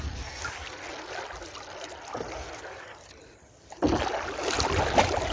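Kayak paddle dipping and splashing in the water, faint at first and suddenly louder and busier with strokes about four seconds in.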